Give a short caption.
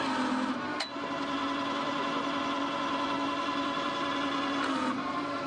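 Steady machine hum at a constant pitch.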